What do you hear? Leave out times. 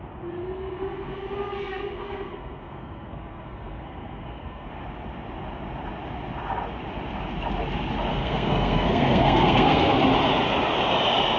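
LMS Stanier Black 5 4-6-0 steam locomotive with a train of coaches passing through at speed.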